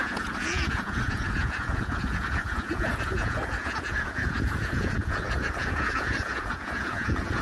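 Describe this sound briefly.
A large flock of hundreds of domestic ducks quacking all at once in a dense, continuous chatter, with a low rumble underneath.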